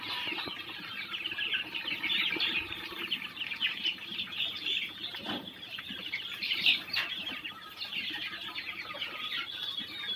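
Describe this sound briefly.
A flock of young Muscovy ducklings peeping continuously in a dense, high chatter of many overlapping calls.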